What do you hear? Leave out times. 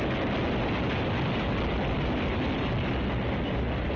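CSX freight train of hopper and tank cars rolling past: a loud, steady rumble and rattle of steel wheels on rail.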